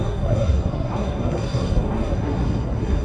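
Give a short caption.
Kyiv metro train of Metrowagonmash 81-717/714-type cars pulling into an open-air station: wheels squeal in high whistling tones, and a steady motor whine falls in pitch as the train slows, with brief bursts of air hiss.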